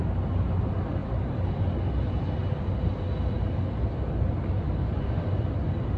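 Steady low outdoor rumble with a faint steady hum running under it.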